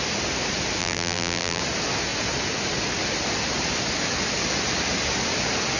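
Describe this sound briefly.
Artificial waterfall.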